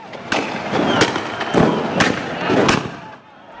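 A run of about five loud, sharp bangs over two and a half seconds, over a noisy street haze, from a clash between riot police and protesters with tear-gas smoke in the air. A man's voice starts near the end.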